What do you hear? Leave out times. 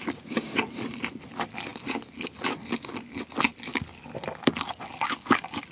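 Close-miked chewing and crunching of a Mom's Touch Incredible Burger, a fried chicken thigh patty burger with egg and ham, its crisp fried coating crackling between the teeth.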